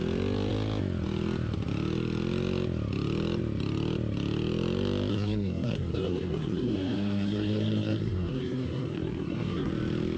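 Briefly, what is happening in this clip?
Dirt bike engine revving hard and repeatedly, its pitch climbing and dropping again and again as it churns through deep mud.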